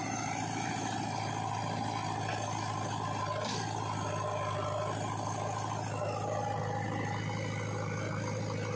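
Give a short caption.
Diesel engine idling steadily, an even low hum with no revving.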